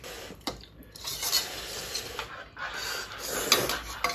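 Spoons and a ladle clinking and scraping against bowls and a metal pot during a meal, with a few sharp clicks, the loudest nearly four seconds in.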